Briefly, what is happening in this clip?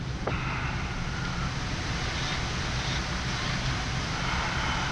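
Steady rush of air and air-conditioning noise on a Boeing 787 Dreamliner flight deck.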